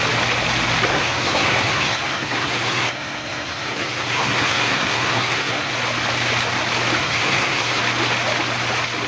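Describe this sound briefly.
Small waterfall cascading down rock ledges, water splashing steadily.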